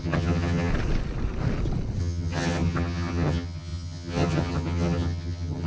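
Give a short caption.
Wind buffeting the microphone while riding a mountain bike on a trail, a loud low rumble, with a few sharp knocks and rattles from the bike over rough ground.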